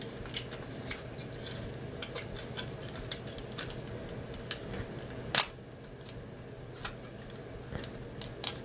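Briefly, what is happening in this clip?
Small plastic clicks and taps as fingers pry open the titanium-finish plastic armor panels on the leg of a Daban MG Sazabi model kit.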